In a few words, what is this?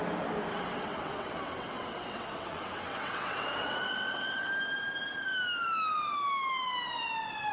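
ambulance siren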